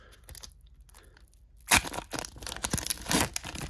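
Foil wrapper of a Pokémon card booster pack being torn open by hand: one sharp, loud rip about two seconds in, followed by a run of crinkling from the foil.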